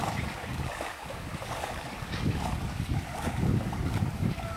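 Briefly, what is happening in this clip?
Wind buffeting the microphone in an uneven low rumble, over the splashing of a person swimming in choppy water.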